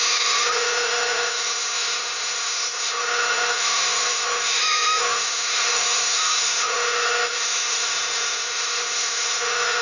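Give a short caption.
Belt grinder running while a forged 1084 high-carbon steel knife blank is ground against its abrasive belt: a steady hum with a grinding hiss, and a whine that dips and recovers again and again as the steel is pressed in and eased off.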